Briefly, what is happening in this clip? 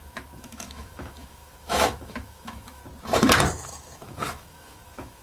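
Multicooker's plastic-and-steel lid being set on the pot and closed.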